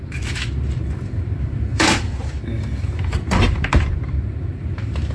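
A few sharp metallic clicks and knocks from screws and a screwdriver being worked on an amplifier's metal chassis. The loudest comes about two seconds in and two lighter ones about a second and a half later, over a steady low hum.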